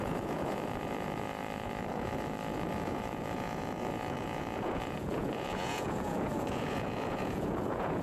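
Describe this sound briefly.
Wind rushing over the microphone of a vehicle moving at road speed, with an engine running beneath it.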